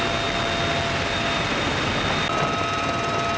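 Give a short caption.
Helicopter cabin noise in flight from a UH-1Y Venom: a loud, steady din of rotor and turbine with a constant high whine running through it. The sound shifts abruptly a few times where the footage is cut.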